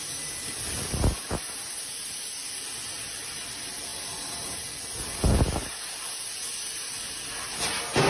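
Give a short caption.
Fiber laser tube cutting machine cutting a square metal tube.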